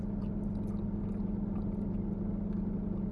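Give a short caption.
Steady hum of a car heard inside its closed cabin.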